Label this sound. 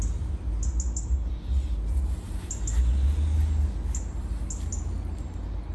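bird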